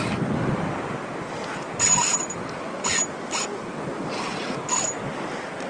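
Spinning reel's drag ticking out line in four short bursts as a hooked fish pulls against it, over a faint steady hiss.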